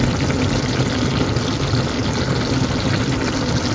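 Bean and eggplant curry simmering and sizzling in a frying pan, a steady faint hiss.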